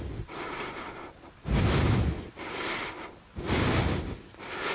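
A man breathing hard under exertion in a side plank: a strong, noisy exhale about every two seconds, with softer breaths between.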